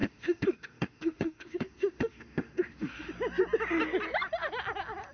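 People laughing and chuckling in short bursts, with a quick run of sharp clicks about four to five a second through the first half; the laughter grows louder and higher near the end.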